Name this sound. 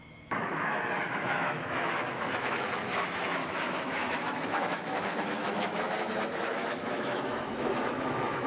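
airplane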